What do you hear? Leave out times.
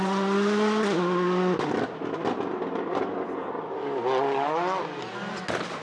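Audi S1 RX rallycross car's turbocharged four-cylinder engine revving hard, its pitch swinging up and down over and over, with occasional sharp anti-lag bangs from the exhaust.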